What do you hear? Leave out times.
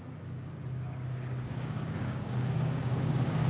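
Freight train approaching behind a locomotive.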